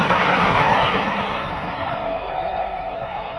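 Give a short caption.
Steam locomotive 70000 Britannia, a BR Standard Class 7 two-cylinder Pacific, hauling a train of coaches.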